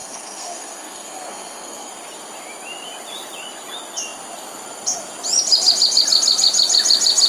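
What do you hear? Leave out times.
Birds calling outdoors.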